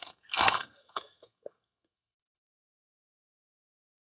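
Keys on a keyring being handled: a short rustle, then a few light clicks, all within the first two seconds.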